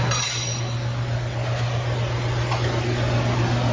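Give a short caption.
Steady low hum of shop machinery.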